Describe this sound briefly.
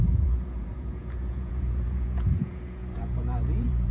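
A steady low mechanical drone, like a motor running nearby, with a couple of brief low bumps and faint voices.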